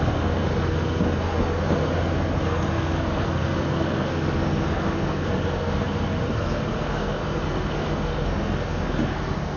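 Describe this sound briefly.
An engine idling with a steady low drone, with a few faint metallic clicks.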